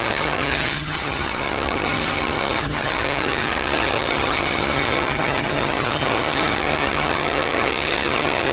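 Jet airliner engines running with a steady, loud noise, mixed with gusty low rumbling from strong wind buffeting the microphone.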